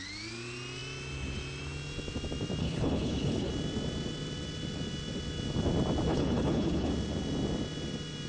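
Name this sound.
RC helicopter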